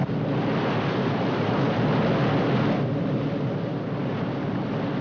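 Tugboat's steam engine running hard astern: a loud, steady rushing noise that eases and dulls about two and a half seconds in, with wind and sea noise under it.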